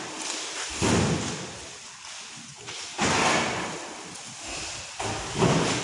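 Heavy sacks of candlenuts dropped onto a truck's bed: three dull thuds about two and a half seconds apart, each with a brief noisy tail.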